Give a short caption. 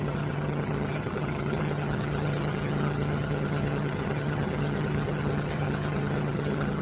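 Farm tractor engine running steadily as the tractor drives over ploughed ground.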